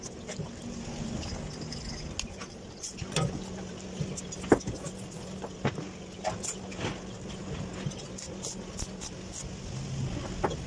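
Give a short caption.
Electric arc welding on a steel frame: the arc crackles and hisses in short stretches, mixed with irregular clinks and taps of steel bars being handled and set in place.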